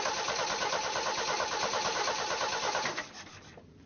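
An old Jeep's engine being cranked over by its starter motor, with a fast even pulsing, until the cranking stops about three seconds in without the engine running on.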